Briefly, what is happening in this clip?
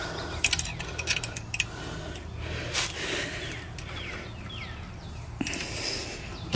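Combination wrench working a steel carburetor mounting bolt loose on a small aluminum-block engine: irregular metal clicks and clinks as the wrench is repositioned and the bolt turns.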